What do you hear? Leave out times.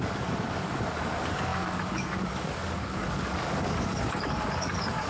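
Heavy construction machinery's diesel engine running steadily under a continuous low rumble.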